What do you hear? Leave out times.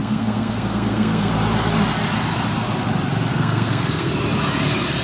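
A motor vehicle passing by.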